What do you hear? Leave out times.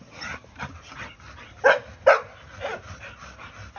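American Bully dogs playing.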